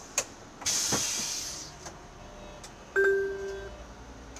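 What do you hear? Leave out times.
Inside a city bus cab: a couple of clicks.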